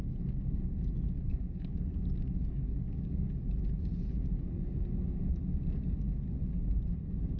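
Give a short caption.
Car driving on the road, its engine and tyres making a steady low rumble.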